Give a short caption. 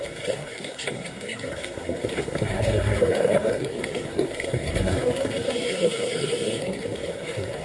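Scuba diver breathing on a regulator underwater: inhalations hiss and exhalations rumble out as bubbles in repeated swells.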